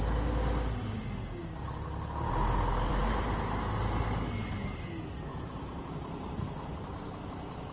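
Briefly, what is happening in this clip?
1996 Mack CH613's E7 inline-six diesel engine pulling the truck tractor, revving up and easing off several times as it drives and shifts.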